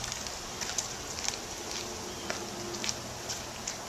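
A man's footsteps on a driveway strewn with dry leaves: faint, irregular crunches and scuffs about every half second to a second as he walks away.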